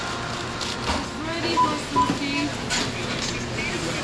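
Fast-food counter ambience: indistinct staff voices in the background over a steady low hum of kitchen equipment.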